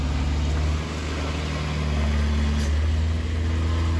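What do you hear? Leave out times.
Diesel truck engines running under load on a rough, muddy road.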